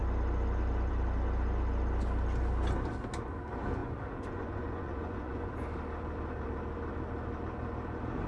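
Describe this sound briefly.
Heavy truck's diesel engine idling in neutral, heard inside the cab as a steady deep hum, with a few sharp clicks.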